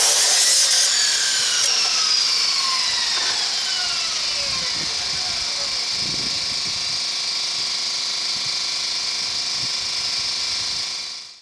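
Abrasive chop saw cutting through the steel shell of a scroll compressor, the cut ending about half a second in; the saw's motor and wheel then wind down in a long, slowly falling whine, with a few low knocks of the compressor being handled. The sound cuts off abruptly near the end.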